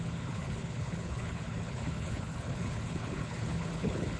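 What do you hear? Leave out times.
CLAAS Lexion 760 TT combine harvester cutting and threshing standing wheat. Its Caterpillar C13 diesel runs under steady load beneath the noise of the machine, giving a continuous loud drone with a strong low hum that eases somewhat after about the midpoint.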